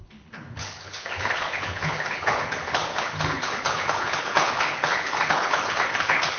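Audience applauding: many hands clapping, starting about half a second in and building to steady applause.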